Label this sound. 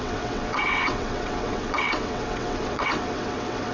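hard drive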